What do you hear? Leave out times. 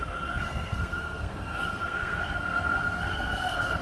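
Hobbywing Fusion 1800kv brushless motor of an RC crawler whining steadily under throttle, its pitch stepping up and down as the speed changes.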